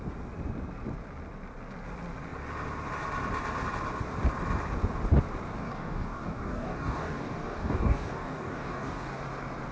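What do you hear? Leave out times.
Wind rushing and buffeting the microphone over the road noise of a vehicle driving.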